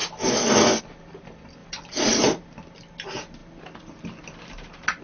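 Noodles slurped in from a bowl of red bean porridge: two long slurps about a second and a half apart, each lasting about half a second, followed by faint chewing and small clicks.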